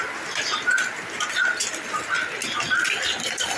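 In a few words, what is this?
bird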